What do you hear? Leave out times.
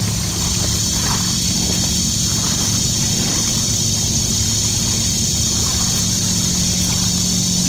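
Insect chorus, a continuous high buzz, over a low steady hum.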